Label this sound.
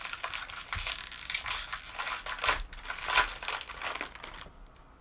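card pack wrapper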